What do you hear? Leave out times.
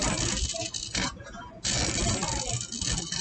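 Breathing through the mouthpiece and corrugated tube of a volumetric incentive spirometer.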